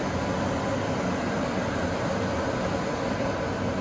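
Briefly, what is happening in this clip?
Steady hum and hiss of running workshop machinery and fans.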